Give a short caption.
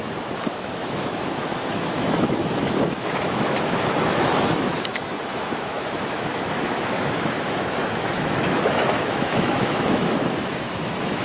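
Steady rushing noise with wind on the microphone.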